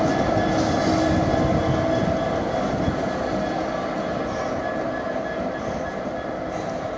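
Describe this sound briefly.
Class 66 diesel locomotive with its EMD two-stroke engine working past on a freight train. Early on there is a dense rumble of wheels over the track with a few sharp squeals.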